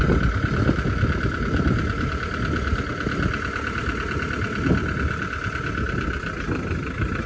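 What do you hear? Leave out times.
A light truck's engine running as the truck moves slowly at low speed.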